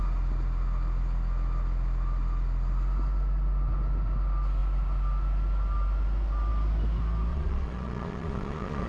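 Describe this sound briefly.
CAT 938G wheel loader's diesel engine running under changing load as it carries a snow plow hung by chains from its bucket.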